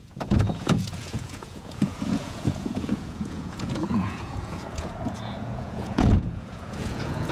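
A van door is opened, with two sharp clunks of the latch and handle about half a second in, then a single loud heavy thump later on as a door is shut.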